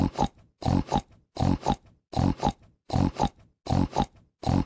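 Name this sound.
pig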